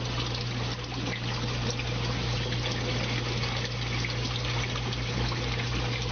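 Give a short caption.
Fish tank pump running with a steady low hum, while water churns and bubbles into the tank.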